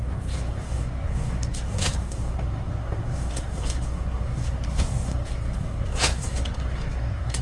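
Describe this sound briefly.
Sculpting tool scraping and scratching on clay in short, irregular strokes.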